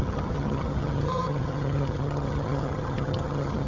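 Steady rush of a motorcycle ride on a rain-wet road, engine, wind and tyre noise together, broken a little over a second in by one short vehicle-horn beep.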